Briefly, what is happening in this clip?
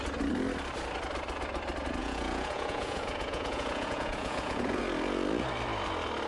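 Husqvarna TE300i two-stroke enduro motorcycle engine running at low revs, with repeated short throttle blips that briefly raise its pitch.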